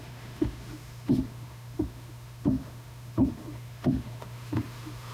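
Soft wooden-sounding knocks repeating evenly, about one every 0.7 s.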